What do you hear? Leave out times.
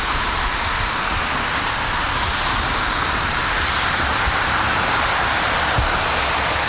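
Airbus A320 airliner on final approach.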